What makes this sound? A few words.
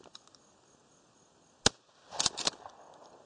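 shotgun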